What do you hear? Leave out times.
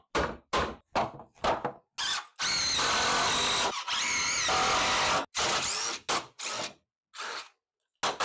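A cordless drill-driver runs in short bursts and one long run, driving screws into wooden stair framing, with a high wavering whine during the long run.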